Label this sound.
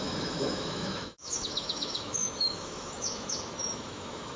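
insect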